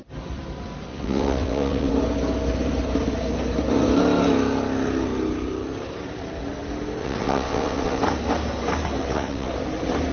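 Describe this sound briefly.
Ducati MotoGP race bikes' V4 engines running on rear stands with a steady drone.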